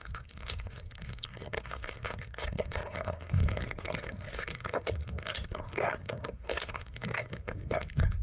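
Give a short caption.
Wet hands squeezing and rubbing a Dove Shea Butter bar soap into thick foam.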